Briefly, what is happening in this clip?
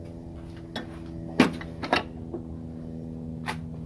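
A scattered series of short, sharp clicks and knocks, about seven.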